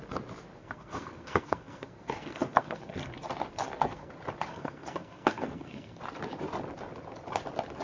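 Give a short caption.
Long black elbow-length latex gloves being worked onto oiled arms.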